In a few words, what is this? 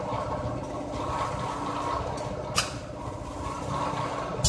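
filling machine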